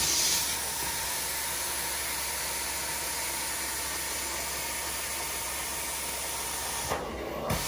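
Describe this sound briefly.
Hot-water carpet extraction wand being pushed and pulled over carpet: a steady hiss of spray and vacuum suction with a thin high whine.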